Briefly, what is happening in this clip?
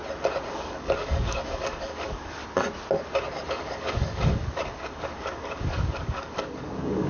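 Chef's knife chopping flat-leaf parsley on a bamboo cutting board: a quick run of light blade-on-wood chops.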